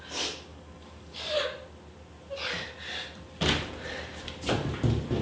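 A person gasps for breath three times, about a second apart. Then comes a sudden bang, and about a second later a heavier, deeper thud.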